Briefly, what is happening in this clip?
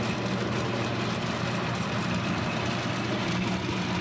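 An açaí pulping machine running with a steady hum, its beater churning açaí fruit with added water to separate the pulp from the seeds.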